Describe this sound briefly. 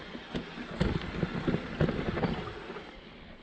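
Mountain bike descending a dirt downhill trail: tyres rolling, the bike rattling and knocking over bumps, with wind on the microphone.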